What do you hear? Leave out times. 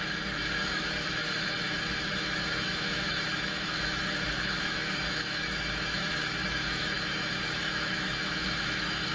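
Tractor-drawn airblast orchard sprayer and its tractor running steadily, the fan's drone and the engine blending into one even, loud noise while it sprays oil on apple trees.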